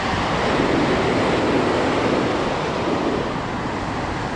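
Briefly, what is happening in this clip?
Pacific Ocean surf breaking on a sandy beach.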